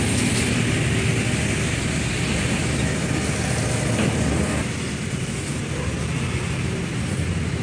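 Steady low rumble of traffic and road noise, easing a little about five seconds in.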